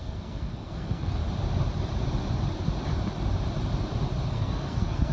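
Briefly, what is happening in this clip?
Steady rushing roar of a waterfall and the stream at its foot, with wind buffeting the microphone in low gusts.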